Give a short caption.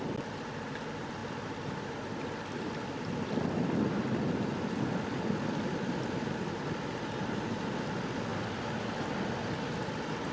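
A small yacht's inboard engine runs steadily while motoring along a canal, a constant drone with a steady hum.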